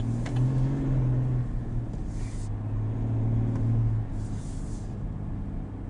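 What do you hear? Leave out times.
Cabin sound of a 2021 Chevrolet Silverado's 3.0 L Duramax inline-six turbo diesel pulling the truck at road speed.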